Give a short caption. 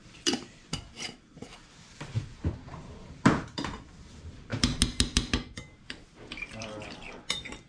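A metal teaspoon clinks and scrapes against a small ceramic bowl while stirring yogurt, with many irregular sharp clicks.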